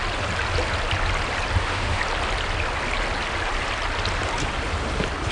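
Creek water running steadily, with a low rumble underneath and a light click near the end.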